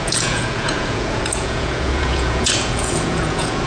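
Close-miked chewing of a sesame-coated cake: wet, squishy mouth sounds with sharp crackles about a third of a second in and again near three-quarters of the way through.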